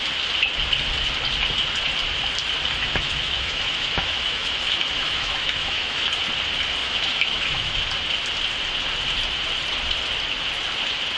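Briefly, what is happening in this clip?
Steady rain falling on foliage and wet ground, a constant hiss.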